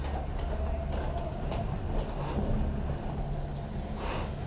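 Chairlift station machinery running: a steady low mechanical drone with scattered light clicks and a brief clatter about four seconds in.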